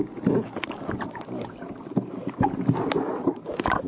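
Water sloshing and churning around an underwater camera, heard muffled, with irregular bubbling gurgles and short knocks.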